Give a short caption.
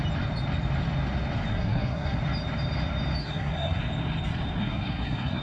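A vehicle running steadily along a road: continuous engine and road rumble with a constant thin high whine.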